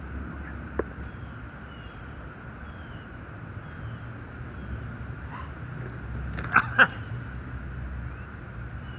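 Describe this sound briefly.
Outdoor background of a steady low rumble with faint, short bird-like chirps.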